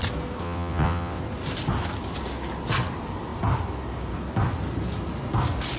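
Slow footsteps on a concrete patio, about one step a second, each a short dull thump.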